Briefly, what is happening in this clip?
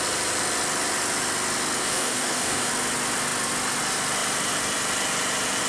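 Sauer WP4205 B3-6 two-stage, water-cooled reciprocating gas booster running steadily.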